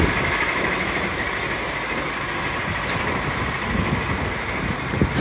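Car-transporter lorry's diesel engine idling steadily, with footsteps and a click. Near the end, a sudden loud hiss lasting under a second.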